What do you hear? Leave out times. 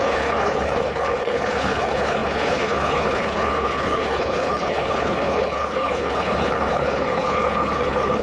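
A camera drone's propellers whine steadily at two pitches that waver slightly.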